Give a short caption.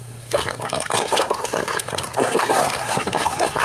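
A muddy toy being scrubbed in a basin of soapy water.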